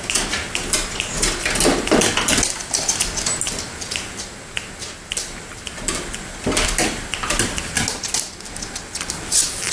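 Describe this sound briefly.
Small dogs' claws clicking and pattering on hard stairs and floor as they scramble up a staircase: a busy, irregular run of quick ticks, thickest in two spells.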